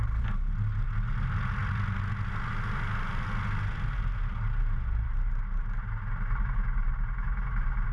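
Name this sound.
aircraft engine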